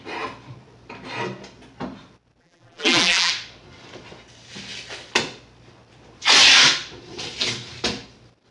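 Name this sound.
masking tape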